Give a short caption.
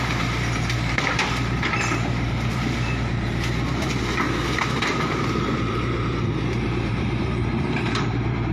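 Excavator's diesel engine running steadily with a constant low hum, with a few sharp knocks through it.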